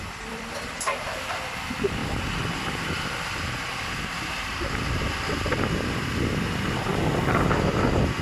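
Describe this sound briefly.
Liebherr R922 LC tracked excavator's diesel engine running as the machine works, with a steady rumble.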